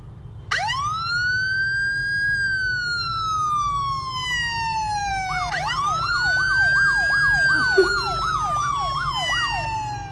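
Police siren sound played through a phone speaker: a long wail that rises and slowly falls, then a second wail that breaks into a fast up-and-down yelp, about two sweeps a second, fading near the end.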